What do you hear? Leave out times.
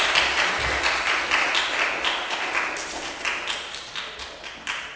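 Small audience applauding, many hands clapping together.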